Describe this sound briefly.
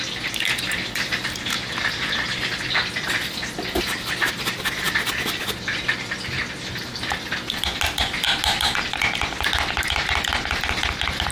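Food sizzling in a pan while a utensil stirs and scrapes.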